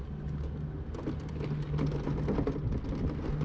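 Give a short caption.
Motorcycle engine running at low speed with a low hum that swells and drops, and a gritty crackling noise over it.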